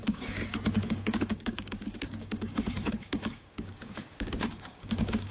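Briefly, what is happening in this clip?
Fast typing on a laptop keyboard: a run of quick, irregular key clicks with a couple of short pauses, over a steady low hum.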